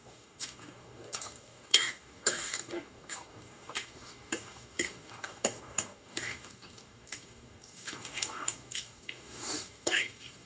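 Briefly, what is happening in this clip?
Metal fork and spoon clinking and scraping against a plate while twirling spaghetti, in irregular scattered clicks with quieter gaps between.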